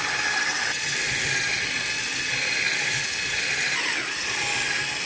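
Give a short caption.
Electric hand mixer with wire whisk beaters running steadily, beating a cream in a glass bowl, with a constant motor whine.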